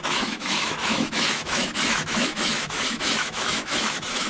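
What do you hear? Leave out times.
Sandpaper being worked by hand over a car's steel fender: quick, even back-and-forth rasping strokes, the rubbing down of bodywork during rust repair.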